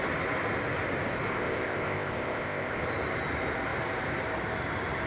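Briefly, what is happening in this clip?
Boeing 777-300ER's GE90 turbofan engines running at the gate.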